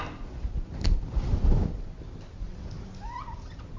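Two sharp clicks about a second apart, then near the end a short squeak of a felt-tip marker on a whiteboard as writing begins.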